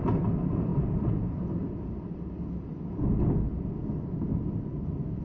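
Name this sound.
thunder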